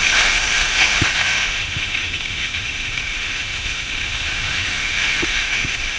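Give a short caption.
Skis sliding and scraping on packed snow: a steady hiss that swells several times as the skier turns.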